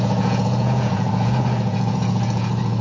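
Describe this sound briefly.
Off-road Jeep's V8 engine labouring at low revs as it crawls over dirt mounds.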